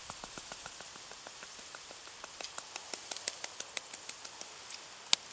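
Hand-twisted salt and pepper grinder being turned, giving runs of small, quick gritty clicks, with one sharper click near the end.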